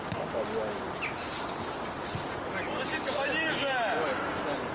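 Footballers' shouts carrying across an outdoor pitch, with a few sharp knocks of the ball in the first half and a call near the end.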